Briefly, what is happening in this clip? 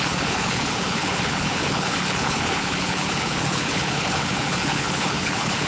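Band sawmill running, its blade ripping lengthwise through a teak log.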